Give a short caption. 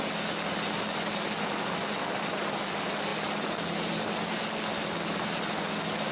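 DIY drone's motors and propellers running steadily, heard from the camera riding on the drone: a constant hum with a thin high whine over a dense rush of propeller wash.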